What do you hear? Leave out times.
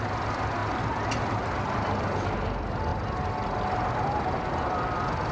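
An engine idling steadily with a low hum.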